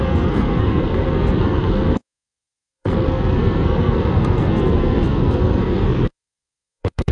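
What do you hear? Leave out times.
Steady low rumble of outdoor city background noise, like distant traffic, picked up by a rooftop webcam microphone.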